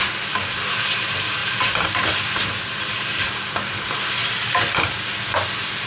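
Diced chicken breast with carrots and bell peppers frying with a steady sizzle in a stainless steel wok while a spatula stirs it, the spatula scraping and clicking sharply against the pan a few times around one and a half and four and a half seconds in.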